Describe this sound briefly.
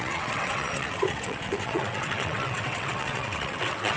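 Street ambience dominated by a steady low engine rumble of motor traffic.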